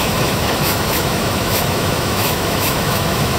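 Pen sketching on sketchbook paper: several short, scratchy strokes a second or so apart over a faint steady hiss.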